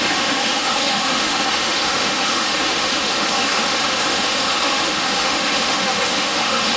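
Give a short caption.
Spring water running steadily in a small trickling flow.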